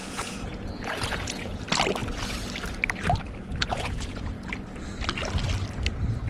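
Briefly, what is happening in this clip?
Kayak paddling: paddle strokes splashing and dripping in lake water.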